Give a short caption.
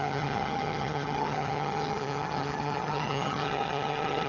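Milling machine running.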